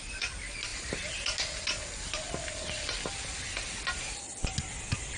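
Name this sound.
cooking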